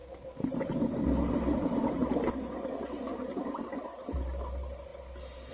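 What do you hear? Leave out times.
Scuba diver breathing through a regulator underwater.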